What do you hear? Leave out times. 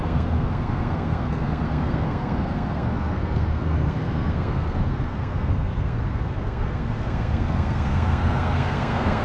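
Downtown street traffic.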